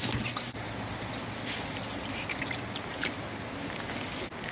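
Dry leaves, twigs and loose rock crackling and crunching as a man scrambles up a brushy limestone bank, with one sharp knock about a third of a second in, over a steady wind-like hiss. A boat motor's low hum stops within the first second.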